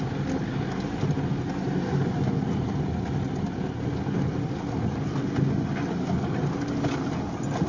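Off-road 4x4's engine running steadily under load, heard from inside the cab as it drives fast over rough, snowy ground, with a few knocks from the body near the end.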